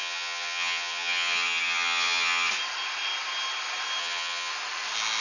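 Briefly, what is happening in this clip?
Angle grinder with a thin cutting disc cutting notches into an aluminum composite panel, a steady grinding whine whose pitch sags and recovers as the disc bites in several passes.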